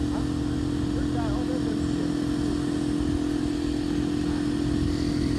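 A steady mechanical hum holding one pitch, with a low rumble underneath, like an idling engine or running machine, with faint voices in the background.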